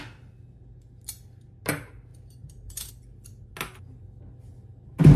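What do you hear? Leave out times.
Table being set: spoons, chopsticks and small ceramic spoon rests put down on a tabletop, a string of separate clinks and taps.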